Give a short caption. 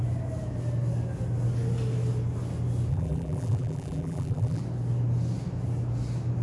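Whiteboard being wiped clean with a duster: faint repeated rubbing strokes over a steady low hum.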